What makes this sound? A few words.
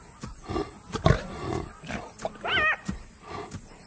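lion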